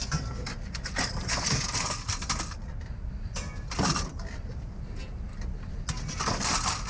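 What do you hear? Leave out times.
Irregular metal clanks, knocks and rattles of scrap metal being handled.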